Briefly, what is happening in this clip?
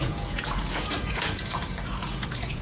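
A puppy gnawing frozen raw chicken bones.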